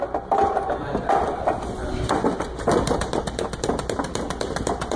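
Hands and forearms striking the wooden arms of a Wing Chun wooden dummy (mook jong): sharp wooden knocks, a few spaced strikes at first, then from about halfway a fast run of lighter taps, several a second.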